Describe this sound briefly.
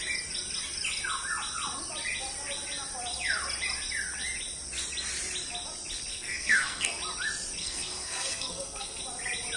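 Small birds chirping and calling in many short, quick notes over a steady high-pitched insect drone.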